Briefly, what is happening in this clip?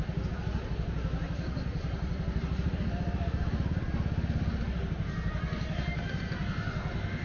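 Motor scooter engine running steadily at walking pace close by, a low rumble, with people's voices around it.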